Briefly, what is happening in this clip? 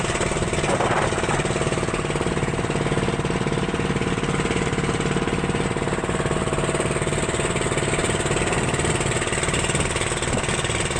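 Engine of a small wooden fishing boat (bangka) running steadily at speed, over a steady rushing hiss of water and wind.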